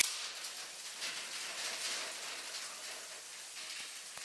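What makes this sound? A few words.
air rifle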